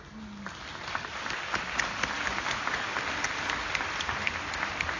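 Audience applause, many hands clapping at once, swelling over the first two seconds and easing slightly near the end.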